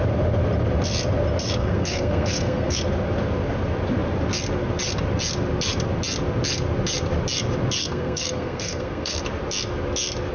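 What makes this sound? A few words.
ratchet wrench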